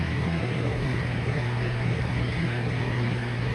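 Steady low hum with an even hiss over it, unchanging throughout; background room noise with no distinct event.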